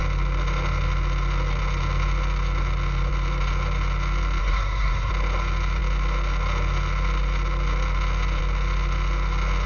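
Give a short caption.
Boat motor running at a steady speed, a constant drone with a heavy low rumble.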